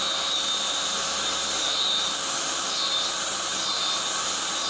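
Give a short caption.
Tool and cutter grinder running, its fine diamond wheel grinding the side rake on a brazed carbide lathe tool bit.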